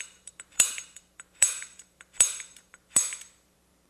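Spring-loaded automatic center punch with a straight-wall staking tip snapping five times, evenly about once every 0.8 s, each a sharp metallic click with a brief high ring. It is staking an AR castle nut, driving metal into the nut's staking notch.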